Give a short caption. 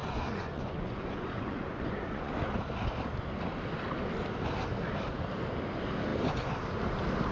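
Whitewater rapids rushing and splashing around an inflatable kayak, a loud, continuous churning of water.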